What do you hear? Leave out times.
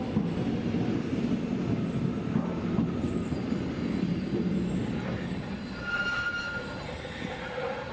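Hamburg S-Bahn electric train running in beside the platform. Its wheels clatter over rail joints, and its motor whine falls steadily in pitch as it slows.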